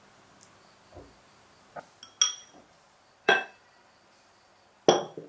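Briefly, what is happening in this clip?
A silicone spatula working thick cream cheese in a glass mixing bowl: a series of separate sharp clinks and knocks against the glass.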